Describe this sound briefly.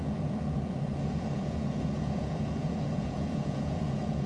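Avro Shackleton MR3's Rolls-Royce Griffon piston engines running on the ground, turning contra-rotating propellers.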